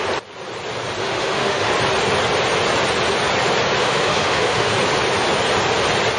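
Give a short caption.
Roar of a big Colorado River rapid: a steady, loud rush of crashing whitewater.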